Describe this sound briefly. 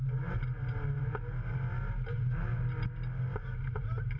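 Toyota Yaris race car's engine running hard, heard inside the cabin.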